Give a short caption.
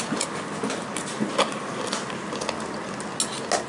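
Eating ice cream with a small spoon close to a phone's microphone: scattered light clicks and taps.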